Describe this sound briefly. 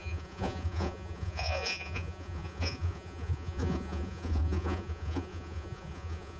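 Spoon clinking and tapping against a ceramic salt pot and pan edge while salt is added to a large pan of boiling pasta water.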